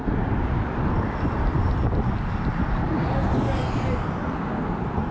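Steady noise of road traffic passing on the bridge.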